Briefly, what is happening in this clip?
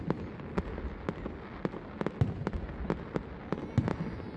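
Fireworks display.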